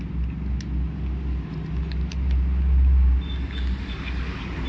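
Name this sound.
motor vehicle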